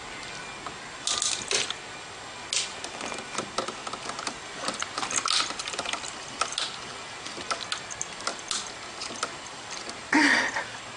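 Irregular clicks and taps of a cat nosing and pawing at a plastic appliance, with a louder clatter near the end.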